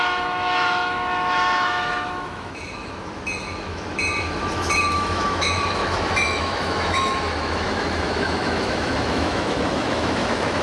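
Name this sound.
freight train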